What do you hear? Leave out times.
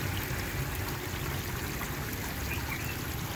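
Water trickling and splashing steadily from small stone tabletop fountains.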